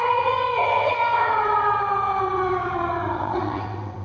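A woman's voice singing in Vietnamese tuồng style: a held note that breaks about a second in, then one long note that slides steadily downward and dies away just before the end, over a steady low hum.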